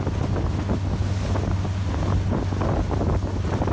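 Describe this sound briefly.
Motorboat running at speed: a steady low engine drone under loud rushing and splashing water from the wake and spray, with heavy wind buffeting on the microphone in frequent gusts.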